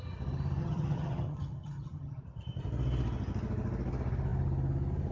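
A motor vehicle's engine running close by, a low rumble that swells twice.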